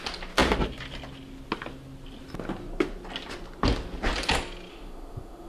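Footsteps and a front door being handled: knocks and clicks as it is opened, then a thump as it swings shut about four seconds in.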